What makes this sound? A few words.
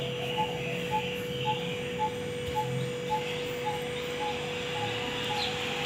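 hum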